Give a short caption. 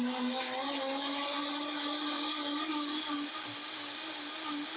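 Blender running, blending a banana smoothie.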